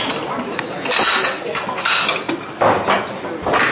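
Ceramic dishes and metal cutlery clinking and clattering at a buffet, a few separate clatters over a background of room noise.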